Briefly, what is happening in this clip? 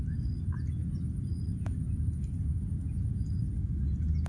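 Baby macaques calling with high, arched coos.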